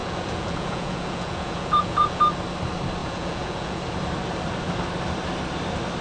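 Steady cab rumble of a Freightliner Cascadia truck at highway speed, with the hands-off-wheel warning chime sounding a quick group of three short beeps about two seconds in and again near the end. The groups come about five seconds apart: the lane-assist system warning that the driver's hands are off the wheel.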